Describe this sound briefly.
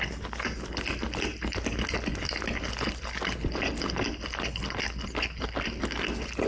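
Close-miked chewing of a mouthful of fried chicken burger with cheese: many small wet clicks and smacks.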